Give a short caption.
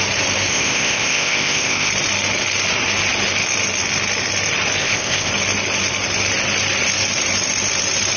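Automatic vial oral liquid filling and capping machine running: a steady motor hum under a continuous even hiss.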